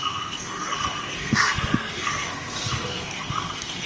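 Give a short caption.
Outdoor ambience full of birdsong: many birds chirping and calling at once, with short whistled phrases, over a steady high tone that runs underneath.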